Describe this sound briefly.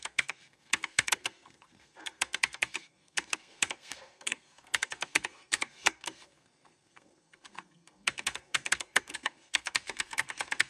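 Fast typing on a Pro X mechanical keyboard with clicky blue switches.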